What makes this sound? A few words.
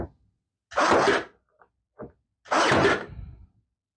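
nail gun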